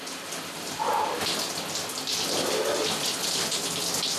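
Overhead shower spraying water that splashes on a person's head and body and onto the tiled floor: a steady, dense hiss that flickers unevenly as the stream is broken up.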